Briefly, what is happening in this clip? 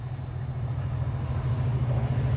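Long freight train of car-carrier wagons, loaded with new cars and vans, passing close at speed.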